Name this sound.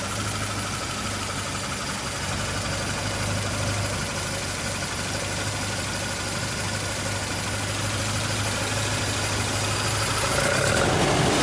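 car engine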